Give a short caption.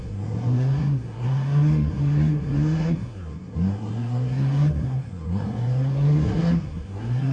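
Ram pickup truck's engine, heard from inside the cab, revving hard and easing off again and again.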